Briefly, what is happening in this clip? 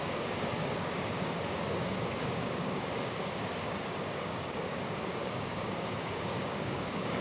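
Sea surf breaking and washing against a rocky shore: a continuous rushing noise that swells and eases gently.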